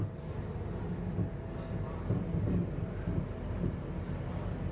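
Scania K230UB city bus heard from inside the passenger cabin while under way: the rear-mounted nine-litre five-cylinder diesel engine running steadily, with a low drone and road rumble.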